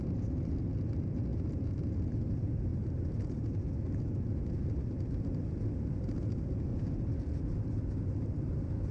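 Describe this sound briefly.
Airbus A320's jet engines at takeoff thrust, heard inside the cabin by a window over the wing: a loud, steady, deep noise through the takeoff roll and lift-off.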